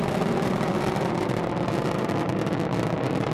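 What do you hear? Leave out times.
Dnepr rocket's engines running during ascent.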